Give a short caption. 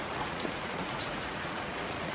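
Steady rain falling, an even patter with scattered sharp drop clicks.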